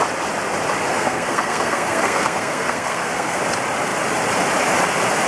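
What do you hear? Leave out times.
Steady rush of floodwater: the River Calder in spate after bursting its banks, with brown water pouring across a flooded road.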